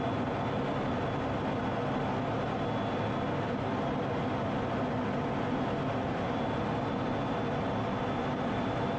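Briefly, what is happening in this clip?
Steady cockpit noise inside an F-16 fighter in flight: jet engine and rushing air.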